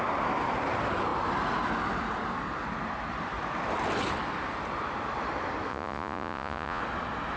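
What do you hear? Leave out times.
Road traffic on a multi-lane city road.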